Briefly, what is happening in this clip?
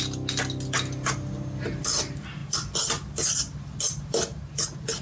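Metal fork scraping and clicking against a stainless steel mixing bowl while stirring a crumbly bulgur mixture.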